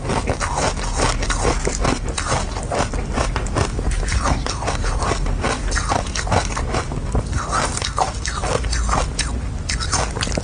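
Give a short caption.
Powdery, frost-covered frozen ice being bitten and chewed.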